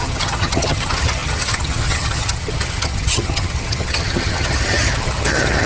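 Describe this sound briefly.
Heavy rain falling on a plastic bag over the camera: a dense, steady crackle of drops with many sharp taps, over a low rumble.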